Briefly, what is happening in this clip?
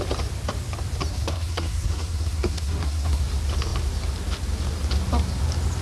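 White Australorp chickens pecking at feed on a dirt floor: beaks tapping in quick, irregular clicks, over a steady low rumble.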